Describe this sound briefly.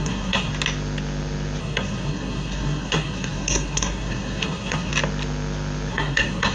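Scattered clicks and light taps of a small screwdriver and metal parts as the screws holding a laptop's copper-piped heatsink and fan assembly are undone and the assembly is lifted off.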